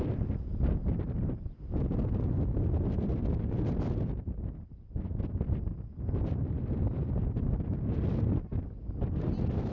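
Wind buffeting the microphone in gusts: a low rumbling rush that drops away briefly a few times.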